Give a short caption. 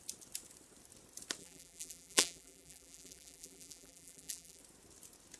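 Wood campfire crackling: scattered sharp pops and snaps over a soft hiss, with a few much louder pops.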